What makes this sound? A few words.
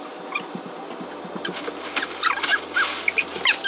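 plastic bag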